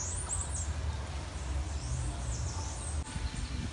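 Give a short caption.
Birds calling, with a few groups of high, quick sweeping chirps over a steady low rumble.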